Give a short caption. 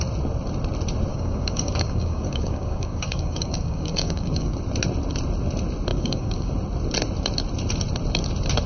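Wood fire crackling, with frequent sharp pops over a low steady rumble.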